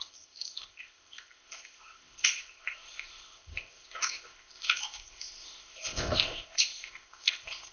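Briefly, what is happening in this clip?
Close mouth sounds of a person eating braised oxtail by hand, gnawing and chewing meat off the bone: soft, irregular wet smacks and clicks.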